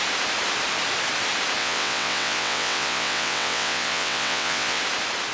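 Steady static hiss, like an untuned TV, that fades out near the end.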